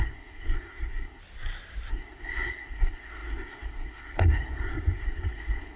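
Footsteps crunching on packed snow and ice, about two a second, with a sharp knock about four seconds in and another near the end.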